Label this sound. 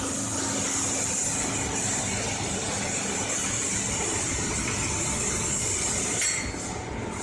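compressed air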